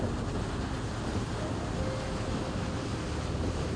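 Steady rush of water along the hull of a boat under way, with wind on the microphone.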